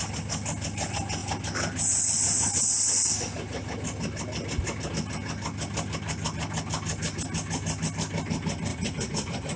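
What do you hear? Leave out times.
Tobacco shredding machine running with a rapid, even chopping pulse and a low steady hum as tobacco leaves are fed through its cutter.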